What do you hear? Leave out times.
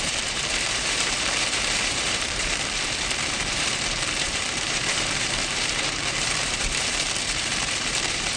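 Heavy rain on a moving car, heard from inside the cabin as a steady wash over road and engine noise, with a few brief thumps.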